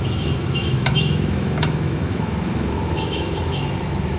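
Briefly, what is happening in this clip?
Steady low background rumble.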